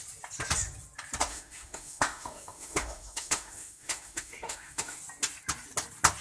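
Fired clay bricks knocking and clacking against each other in a sack sling as it is carried up concrete stairs: a run of sharp, irregular knocks, a few a second.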